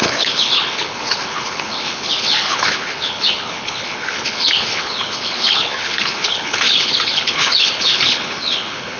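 Beagle puppies wrestling on dry grass and bare dirt: soft rustling and scuffling with scattered small clicks.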